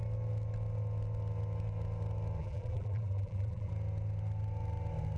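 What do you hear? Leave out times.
Yamaha outboard motor running steadily at high speed, with water rushing in the wake.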